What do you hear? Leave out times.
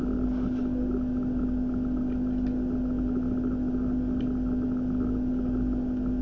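A steady low hum over a constant rumbling noise, unchanging throughout.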